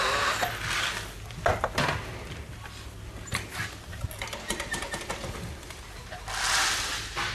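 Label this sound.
cordless drill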